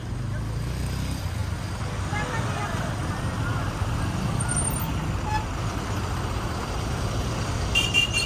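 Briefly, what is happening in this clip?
Traffic noise from a jam of trucks and cars: a steady low engine rumble, broken by vehicle horns honking.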